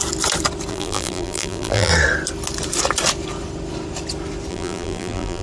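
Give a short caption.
Disposable gloves being peeled off the hands: sharp snaps and rustles close to the microphone, over a steady low hum.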